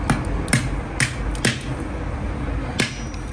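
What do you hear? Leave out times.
Irregular sharp taps and clinks of a hammer and small metal fittings during handwork on wooden loom shuttles: some quick runs of strikes, other knocks single and spread apart, over a steady low hum.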